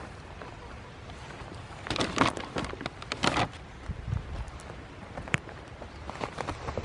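Crinkling of a brown paper bag as a small child rummages in it for a seed potato, in two short bursts about two and three seconds in, over a low outdoor background.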